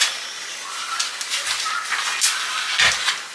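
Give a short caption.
Hands taking scrunchies and a heatless curler out of hair: scattered soft rustles and small sharp clicks and snaps at irregular intervals.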